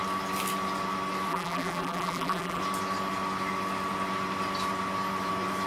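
Steady electrical or motor hum with a constant high whine over a low drone, broken only by a few faint ticks.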